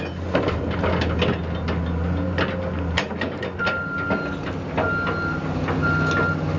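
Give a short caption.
1993 Caterpillar 320L excavator's Caterpillar 3066 six-cylinder diesel running, its note shifting several times as the hydraulics work, with intermittent clanks and knocks from the machine.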